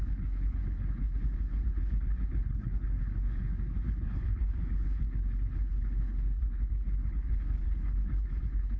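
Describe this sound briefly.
Cessna 152's four-cylinder Lycoming O-235 engine and propeller running steadily at low power while the plane taxis, heard from inside the cockpit.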